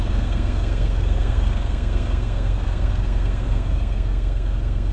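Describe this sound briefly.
Car engine idling, a steady low rumble heard from inside the car while it waits in a traffic queue.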